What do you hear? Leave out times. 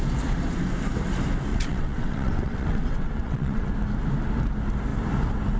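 Car driving along a city street, heard from inside the cabin: a steady low rumble of engine and tyre noise.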